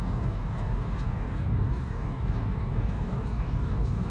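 A steady low rumble of noise with no distinct tones or strokes.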